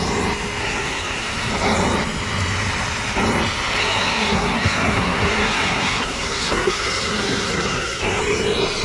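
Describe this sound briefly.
A Giraffe Tools 12-volt handheld car vacuum spinning up after being switched on.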